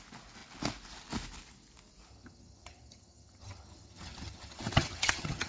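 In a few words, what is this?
bubble wrap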